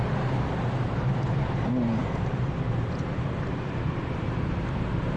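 Street traffic: a steady low hum of motor vehicle engines. A short vocal hum about one and a half seconds in.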